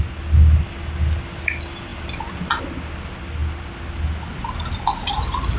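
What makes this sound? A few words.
heavy trailer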